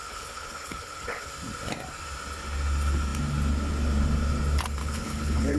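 Steady hiss with a faint constant whine, a few light clicks, and a loud low hum that comes in about halfway through and holds steady.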